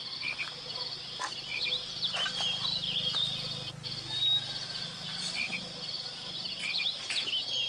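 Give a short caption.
Chorus of insects and frogs.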